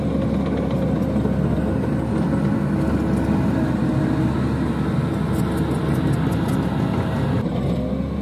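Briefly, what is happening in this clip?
Steady diesel engine noise of heavy earthmoving machinery running, a continuous drone with a low rumble.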